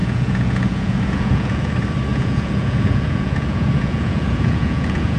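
Steady engine and road noise heard inside a moving road vehicle on a highway: a low, even hum with a faint steady whine above it.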